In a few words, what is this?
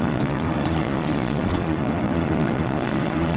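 wind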